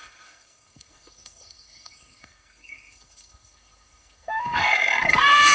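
A crowd bursts into loud cheering about four and a half seconds in, after a near-quiet stretch: many voices at once, with high, held animal-like cries among them.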